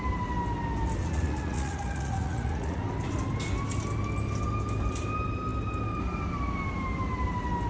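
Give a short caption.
A siren wailing.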